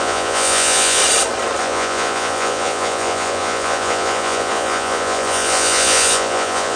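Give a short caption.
Small 3-inch handheld grinder with a fiber abrasive wheel running steadily.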